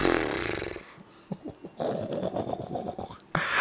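A man's stifled laugh breathed out through the nose and mouth close to a microphone. A breathy exhale fades over the first second, soft breathing follows, and there is a quick intake of breath near the end.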